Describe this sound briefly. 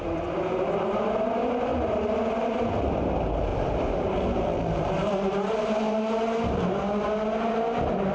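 World Rally Car engine accelerating hard, its pitch climbing again and again as it shifts up through the gears.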